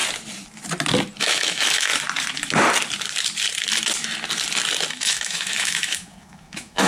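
Thin plastic parts bags crinkling as they are handled and torn open by hand, with a sharp snap about two and a half seconds in and a knock near the end.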